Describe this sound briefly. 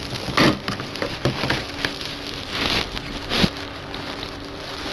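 Handling noise from a plastic Blu-ray case: irregular clicks and taps with rustling.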